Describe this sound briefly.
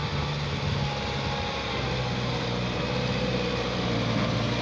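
Kubota MU5501 tractor's four-cylinder diesel engine running steadily while pulling a trolley loaded with sugarcane, growing louder as it draws near.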